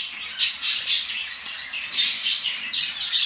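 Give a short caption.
Caged common nightingales chirping continuously, a dense run of short high-pitched notes in quick succession.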